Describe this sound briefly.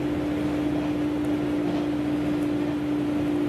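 Tosa Kuroshio Railway diesel railcar running at speed, heard from inside the carriage: a steady engine drone with a held tone over the rush of wheels on rail.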